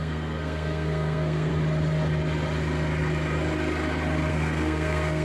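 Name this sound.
engine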